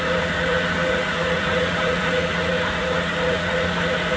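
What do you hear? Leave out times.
Steady hum and hiss of the open-channel flume's pumps running, with a few constant tones and no change in level.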